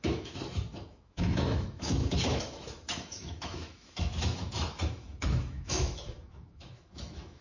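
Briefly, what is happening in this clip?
Irregular knocks and clicks of hand work on a metal washbasin mounting plate.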